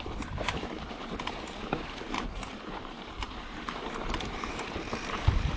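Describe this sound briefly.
Mountain bike descending a dirt trail.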